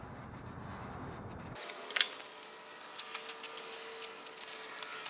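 Aviation tin snips cutting a cardboard template: a few crisp snips and crackles, the sharpest about two seconds in, with lighter snips near the end.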